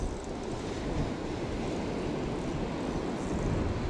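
Steady wind buffeting the microphone, a heavy low rumble, over the wash of surf breaking on the beach.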